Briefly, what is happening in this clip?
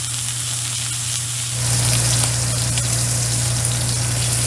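Beef chuck roast searing in hot oil in a cast iron pot.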